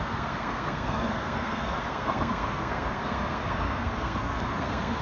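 Steady outdoor rumble and hiss of wind and road traffic, with one brief low thump near the end.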